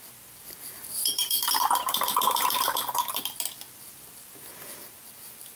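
A paintbrush rinsed briskly in a water jar: a rapid run of small ringing clinks as the brush knocks the jar's sides, lasting about two and a half seconds before stopping.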